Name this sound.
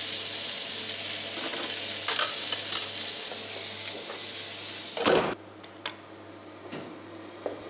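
sizzling meat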